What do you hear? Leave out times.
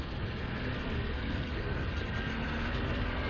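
ATV engine running steadily under load as it climbs a rough, rocky track, heard from the rider's seat.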